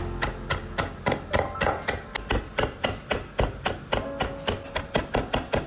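Santoku knife chopping fresh parsley on a wooden cutting board: quick, even blade knocks on the wood, about four a second.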